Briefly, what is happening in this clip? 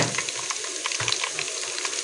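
Chopped aromatics and a green chilli sizzling in hot oil in a metal pot, with a steady high hiss.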